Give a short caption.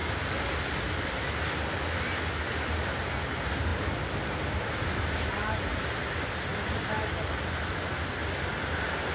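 Heavy rain pouring down steadily, a dense, unbroken hiss of downpour on the street.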